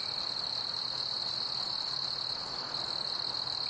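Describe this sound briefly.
Night forest ambience: a chorus of insects trilling steadily at a high pitch, broken by brief pauses.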